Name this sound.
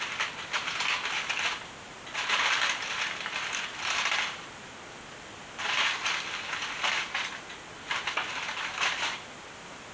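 food preparation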